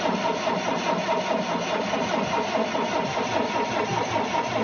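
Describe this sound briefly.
Large diesel generator engine running through a short open exhaust stack during a cold start, a loud, fast, rough rattling drone.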